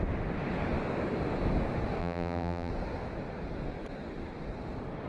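Surf breaking steadily on a sandy Gulf beach, with wind buffeting the microphone.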